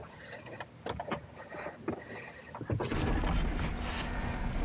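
A hard plastic van engine cover (doghouse) being worked loose and slid out, with scattered light plastic clicks and knocks. About three seconds in it turns louder, a steady handling noise with a low rumble.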